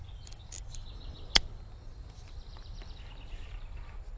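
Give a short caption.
Outdoor river-bank ambience.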